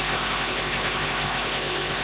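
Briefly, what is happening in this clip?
Steady hiss with faint unchanging hum tones running through it: electrical noise on the FPV video link's audio channel as recorded by the DVR, with no sound of the quadcopter itself.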